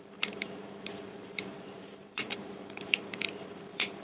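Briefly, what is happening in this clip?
Small sharp clicks and taps, irregularly spaced, of metal fishing-reel parts being handled and tightened during reassembly.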